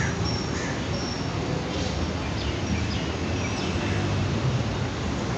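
Steady low background hum with faint, short bird chirps scattered through it.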